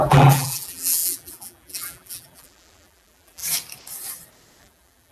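Tissue paper rustling and crinkling in a few short bursts as a phone is unwrapped by hand, after a short vocal sound near the start.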